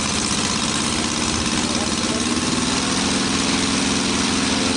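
Quarter-scale model four-cylinder inline aircraft engine running steadily on its test stand, its revs picking up a little about two and a half seconds in.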